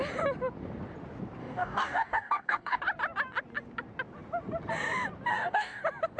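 High-pitched laughter in a rapid run of short bursts starting about two seconds in, with another burst of it around five seconds.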